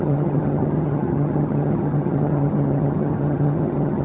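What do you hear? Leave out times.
Steady in-flight cabin noise of a Boeing 737-800 heard from a window seat just ahead of the wing: the drone of its CFM56 turbofan engines and the rush of air past the fuselage, with a low hum under it.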